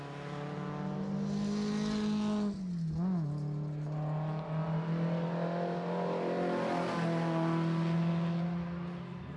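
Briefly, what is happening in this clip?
Alfa Romeo GTV 2000's twin-cam four-cylinder engine revving hard through the gears, its pitch climbing and falling again and again over several drive-bys.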